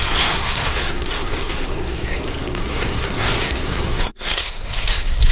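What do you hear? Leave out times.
Outdoor rustling and crackling among garden plants, over a low wind rumble on the microphone.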